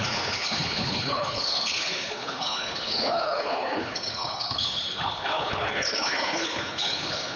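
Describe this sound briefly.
Basketball game sounds: a ball bouncing on the gym floor and players' voices calling out, echoing around the gym.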